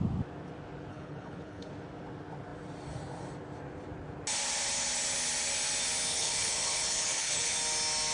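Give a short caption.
Angle grinder cutting metal cable trunking.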